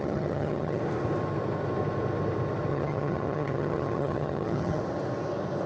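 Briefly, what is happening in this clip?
Sharp R23AM 1900-watt commercial microwave oven running a short heating cycle with a jug of water inside: a steady whir of its fans with a faint hum, showing it working on a test run after being shut down by overheating.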